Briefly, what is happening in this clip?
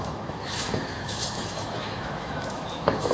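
Black Puma suede sneakers being put on and laced: scattered soft knocks and scuffs as the shoes are handled and set down, with a few brief rustles of the laces.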